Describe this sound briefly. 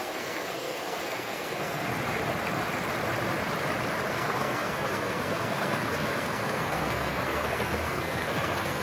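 Mountain torrent running over rocks.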